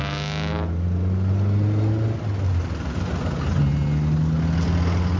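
A sports car's engine revs briefly as it pulls away. Then a flatbed car-carrier truck's engine runs low and steady, louder about three and a half seconds in as the truck passes close by.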